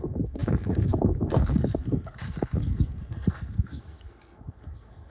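Footsteps crunching on gravel and dirt, a run of irregular steps that dies down about three and a half seconds in.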